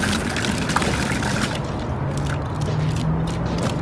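Water jets of an OASE Quintet fountain falling back and splashing into the water of its basin; about two seconds in the splashing thins out to a light trickle as the jets drop.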